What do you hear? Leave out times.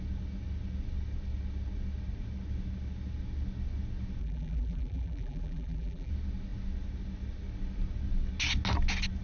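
Vehicle driving along a paved road: a steady low rumble of engine and road noise with an even hum.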